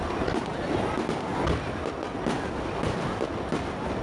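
Aerial firework shells bursting in a rapid, irregular run of sharp bangs, about two or three a second, over a steady background noise.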